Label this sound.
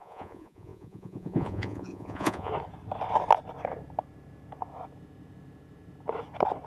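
truck engine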